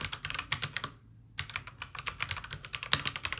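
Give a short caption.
Fast, continuous typing on an E-DRA EK375 Pro mechanical keyboard, with stock E-DRA red linear switches under PBT keycaps on a foam-dampened PC plate: a dense stream of key clacks.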